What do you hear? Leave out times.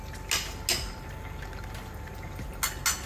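Metal spoon stirring thick curry in a kadai, scraping and clinking against the pan.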